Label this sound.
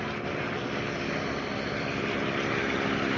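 propeller airplane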